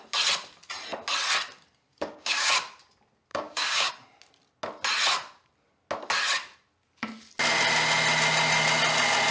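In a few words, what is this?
hand tool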